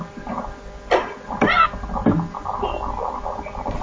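A basketball bouncing on a concrete driveway: a handful of sharp, irregularly spaced knocks over a faint hum, heard in a played-back home video.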